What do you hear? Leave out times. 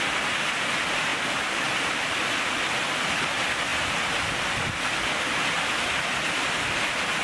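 Small mountain waterfall cascading down a rocky chute.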